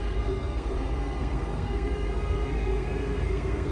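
Cabin of a UTTZ Gorozhanin trolleybus driving on battery power with its poles down: steady low road rumble from the moving bus, with a steady hum and faint high tones over it.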